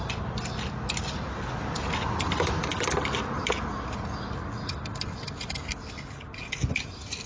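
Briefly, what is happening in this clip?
Quick series of small metallic clicks, taps and clinks from hand tools and loose metal pieces being picked out around a manual transmission's clutch release bearing, which has fallen apart.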